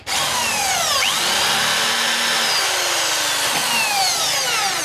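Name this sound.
hammer and drill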